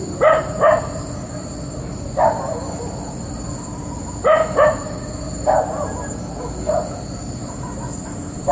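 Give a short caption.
Street dogs barking at a lion to chase it off. A few scattered barks come first.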